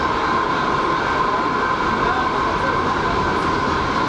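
R62A New York City subway car running at speed through a tunnel, heard from inside the car: loud, steady rumble and rail noise with a steady whine on top.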